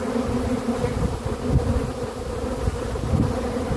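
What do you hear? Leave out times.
Honeybee swarm buzzing, many bees flying over their cluster in the grass: a steady, even hum throughout, with irregular low rumbles underneath.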